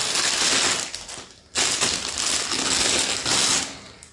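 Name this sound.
plastic bag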